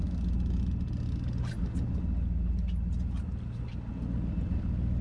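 Boat engine running steadily at low speed, a low even rumble, with a few faint ticks around the middle.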